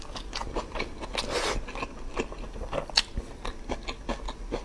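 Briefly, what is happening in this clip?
Close-miked mukbang eating: a person biting and chewing braised meat and glass noodles, with dense, irregular wet clicks and some crunching.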